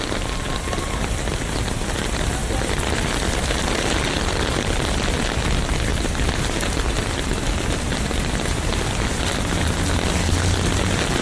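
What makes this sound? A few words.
rain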